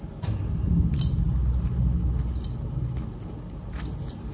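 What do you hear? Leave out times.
Handling noise of hands unrolling gauze bandage and wrapping it around a hand: faint rustling with a few scattered clicks.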